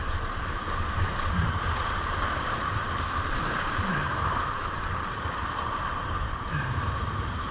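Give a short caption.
Whitewater rapids rushing steadily around a kayak, with irregular low thumps from water slapping the hull and splashing the camera's microphone.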